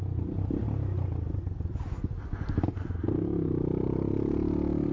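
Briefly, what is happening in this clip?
Honda Grom's single-cylinder 125 cc four-stroke engine running at low speed in traffic, the revs rising and falling as the bike moves off and slows.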